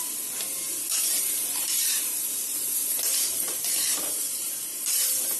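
Flat metal spatula stirring radish sticks and spices in a metal kadhai, with several short scrapes against the pan over a steady low hiss.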